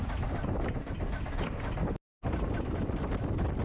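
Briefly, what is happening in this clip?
Strong wind buffeting the microphone over rough, choppy sea water, with a heavy low rumble.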